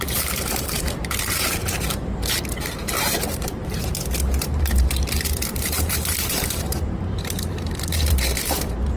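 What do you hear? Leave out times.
Plastic fruit-snack pouches crinkling and crackling as they are handled and pushed one by one into a vending machine's spiral coil, in irregular bursts, over a low hum.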